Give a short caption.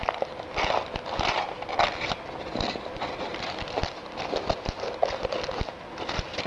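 Foil wrapper of a Chupa Chups chocolate surprise ball being peeled off and crinkled by hand.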